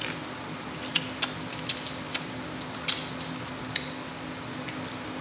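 A few sharp clicks and cracks of crab legs being handled and eaten, spaced irregularly, over a steady low hum.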